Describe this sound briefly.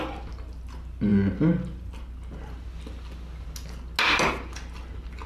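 A metal eating utensil clinking and scraping against a glass dish in a scatter of short clicks.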